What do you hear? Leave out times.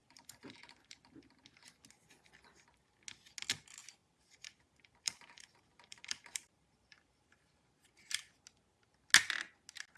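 Lego bricks and plastic parts clicking and clacking as they are handled and pressed together, in scattered, irregular clicks.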